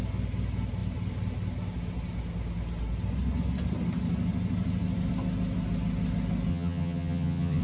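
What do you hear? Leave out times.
Steady low drone of an engine or motor running, without change in speed.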